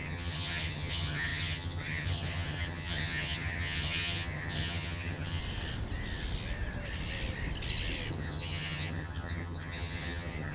Soundscapes > Nature
An ambience recording at Middleton Lakes, Staffordshire. Day time. Recorded with a Zoom F3 and 2 Em272Z1 Omni directional mics.
recording, nature, ambience, birds